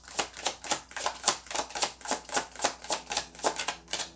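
A deck of tarot cards being shuffled by hand: a quick, even run of card slaps and clicks, about five a second.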